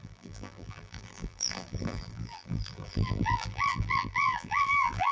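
Eight-week-old German Shepherd puppy crying in protest at being held for a nail grinding: thin high squeals from about one and a half seconds in, then a quick run of yelping whines, about three a second, growing louder toward the end.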